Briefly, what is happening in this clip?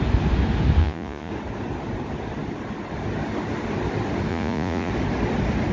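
Ocean surf breaking and washing on a beach, a steady rush.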